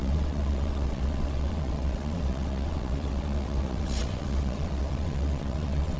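Steady low rumble heard inside a car waiting at a red light, from its idling engine and the surrounding traffic. There is a brief faint tick about four seconds in.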